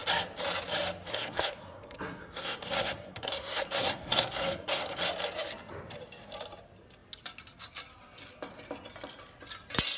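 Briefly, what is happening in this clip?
Jeweler's saw blade cutting through thin copper sheet on a wooden bench pin.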